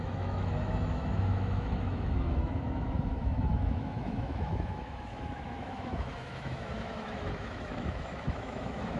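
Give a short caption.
FDNY fire trucks pulling out with engines running loudly under a siren that slowly rises and falls in pitch.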